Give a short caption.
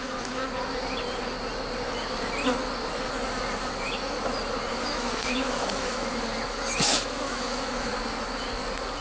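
Wild honeybees buzzing steadily in a swarm around their nest in a hollow tree trunk as it is opened for honey, the bees disturbed and defending the nest.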